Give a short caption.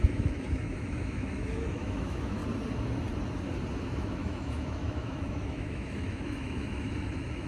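Steady low rumble of road traffic.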